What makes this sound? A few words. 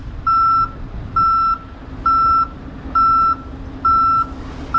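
reversing alarm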